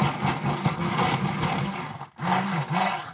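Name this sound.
stick blender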